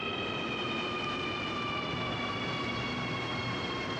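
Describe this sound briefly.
Santiago Metro Line 6 train pulling into the station and slowing, a steady rumble with several whining tones from its electric traction motors that slowly fall in pitch as it brakes.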